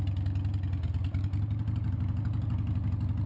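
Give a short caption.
Cruiser motorcycle engine heard from on board while riding.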